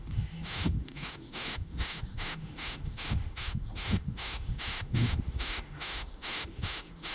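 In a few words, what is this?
spray can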